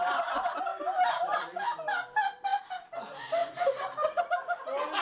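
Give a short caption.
People laughing and chuckling, with some talk mixed in.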